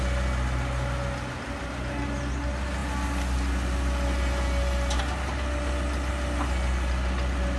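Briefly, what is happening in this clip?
Diesel engine of a Caterpillar E120B hydraulic excavator running steadily under load as it digs and loads soil into a dump truck.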